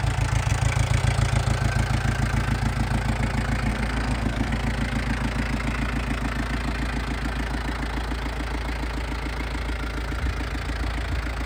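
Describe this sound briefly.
Yanmar FX32D compact tractor's 32 hp four-cylinder diesel engine idling steadily.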